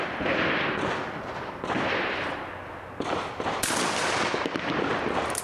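A Browning 12-gauge shotgun fires a single shot about four seconds in: a sharp crack followed by a short ringing echo. Smaller cracks follow over a steady rushing background.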